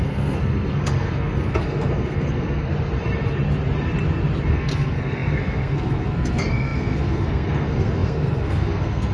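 Tractor diesel engine idling steadily, with a few light knocks and clicks as someone climbs into the cab.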